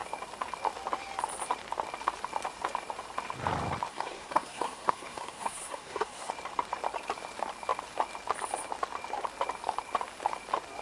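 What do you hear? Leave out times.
Steady clip-clop of hooves on hard ground, a continuous run of small knocks.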